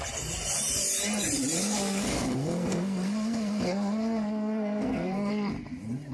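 Rally car engine revving hard, its pitch rising and dipping several times with throttle and gear changes as the car slides sideways through a loose-surface corner, then falling away just before the end.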